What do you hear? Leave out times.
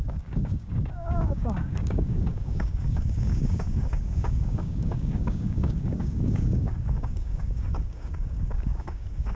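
Wind buffeting the microphone, with a quick, even run of footsteps crunching on a gravel track.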